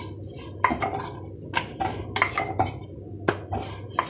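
Wooden rolling pin rolling dough on a wooden board, giving irregular light knocks and clicks as the pin strikes the board. A low steady hum runs under it.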